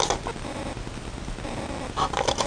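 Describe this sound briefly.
A paper-backed packet of Mustad fishing hooks being opened by hand.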